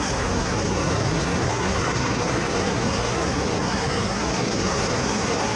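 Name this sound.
ocean surf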